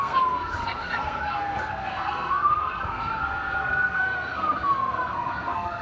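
Emergency vehicle sirens sounding together: one in a slow wail that falls, rises and falls again over several seconds, the other a fast yelp repeating about three times a second.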